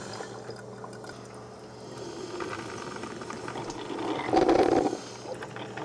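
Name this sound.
can opener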